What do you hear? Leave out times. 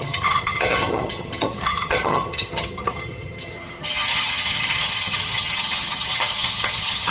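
A metal perforated skimmer clinks against a wok as fried cauliflower florets are lifted from hot oil.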